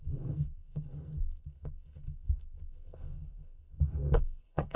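Hands pressing and rubbing a paper strip down onto a panel on a tabletop: handling rumbles and bumps against the table, with light scraping and clicks. A few louder knocks and a sharp click come about four seconds in.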